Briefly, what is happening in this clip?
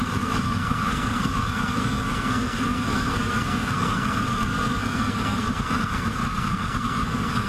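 Motorcycle cruising at a steady highway speed, recorded on a GoPro HERO3: a constant rush of wind, engine and road noise with no change in pace.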